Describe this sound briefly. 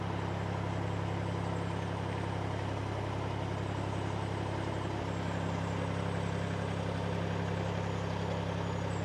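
Narrowboat's diesel engine running steadily at low cruising revs, with an even beat.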